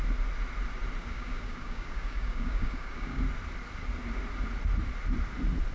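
Wind buffeting the microphone in uneven gusts, over a steady hiss.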